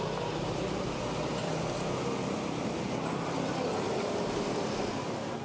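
Steady traffic noise of a city street, an even wash of passing vehicles with no single event standing out.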